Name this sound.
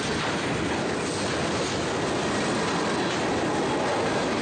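freight train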